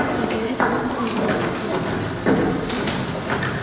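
Footsteps thumping on a stage floor as actors walk off, a few separate knocks over children's voices in a large hall.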